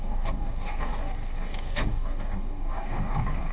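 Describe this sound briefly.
Boat's outboard motor running steadily, with wind rumbling on the microphone.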